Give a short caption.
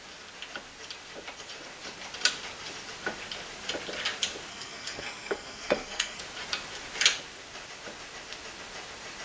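Irregular clicks and metallic taps as a Hella Supertone horn and its bracket are handled and fitted against the car's front brace, some in quick clusters, over a steady hiss.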